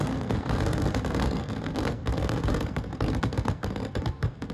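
Fireworks: aerial shells bursting in a dense, loud barrage of booms and crackling, the bangs thinning out and dying away near the end.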